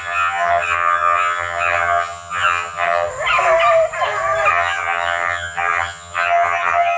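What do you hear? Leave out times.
Several young Plott Tan hounds (Plott hound crossed with black and tan coonhound) barking and howling.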